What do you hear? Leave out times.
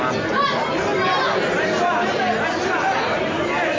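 Crowd chatter: many spectators' voices talking over one another at a steady level.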